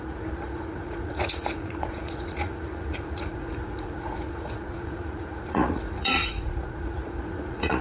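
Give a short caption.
Close-miked eating of a plate of rabokki noodles.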